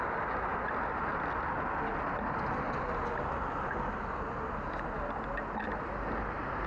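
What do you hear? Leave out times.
Riding noise picked up by an action camera's bare microphone, without its waterproof housing, on a bicycle's handlebars: a steady rumble and hiss of the ride and street traffic, with small knocks and rattles from bumps.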